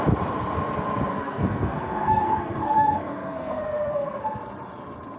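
Sur-Ron X electric dirt bike's motor and drivetrain whining, the pitch gliding down as the bike slows, with wind rumble on the microphone that eases off. Two short high chirps come near the middle.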